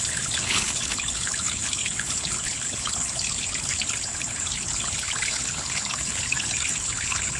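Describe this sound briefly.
Running water, like a small stream trickling over stones: a steady, even rush with a thin, unchanging high whine along with it.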